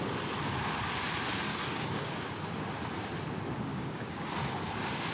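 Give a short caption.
Heavy sea surf breaking on the shore, a continuous rush of water that swells into several louder crashes.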